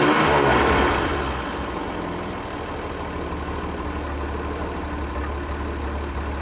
E-type Jaguar, car engine, rev-twice ,mono
E-type Jaguar engine recorded reving twice standing infront of the car hearing more of the engine.